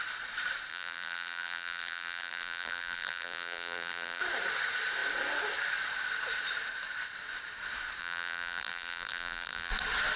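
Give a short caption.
Water rushing through an enclosed tube water slide as a rider slides down fast.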